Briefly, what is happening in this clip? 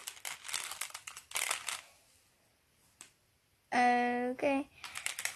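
Glass marbles dropping a few at a time from a mesh bag onto a tub of marbles, clicking and clattering in scattered bursts with short pauses between.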